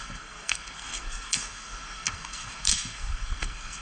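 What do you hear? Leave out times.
Irregular sharp knocks and clicks of hard objects being handled, five louder ones spread out among fainter ticks.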